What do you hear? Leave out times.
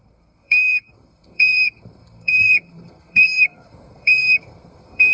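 Race start signal.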